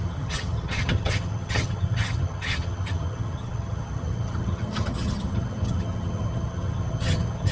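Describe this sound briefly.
Runs of quick clicks from a small hand wrench with a T30 Torx bit loosening the screws on a semi truck's chrome grille, starting and stopping in short bursts.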